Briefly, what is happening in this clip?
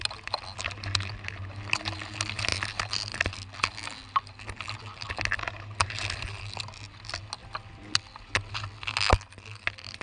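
Rain pattering and dripping on the pole-mounted camera and the leaves, a dense run of irregular small taps and clicks with rustling, over a steady low hum.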